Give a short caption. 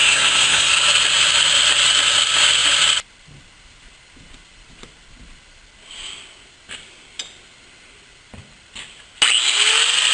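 Angle grinder with a cutoff wheel, mounted on a lathe, running and cutting into a splined steel shaft turning in the lathe.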